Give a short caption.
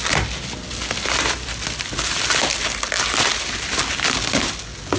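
Bubble wrap being torn open and pulled off a cardboard box by hand.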